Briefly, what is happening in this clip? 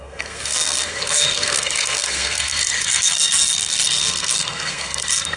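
Fishing reel ratcheting in a fast, dense run of clicks as a fish on a bottom rig is hooked and played.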